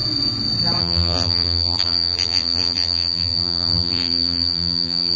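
A steady, unbroken high-pitched whine, with faint voices underneath.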